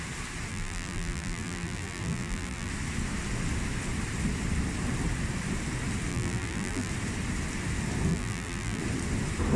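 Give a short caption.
Thunderstorm: steady heavy rain falling and splashing on wet surfaces.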